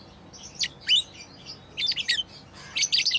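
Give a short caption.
Rosy-faced lovebirds chirping: a busy run of short, sharp, high chirps in quick irregular clusters.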